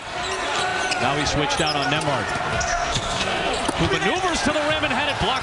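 A basketball bouncing on a hardwood court amid the sounds of a live game, with players' indistinct voices calling out over it.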